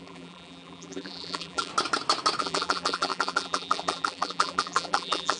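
A small engine starting up about one and a half seconds in, then running nearby with a rapid, even putter of about eight beats a second.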